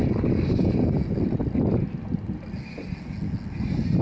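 Wind buffeting the microphone over open water: an uneven low rumble, louder in the first two seconds and easing off about two and a half seconds in.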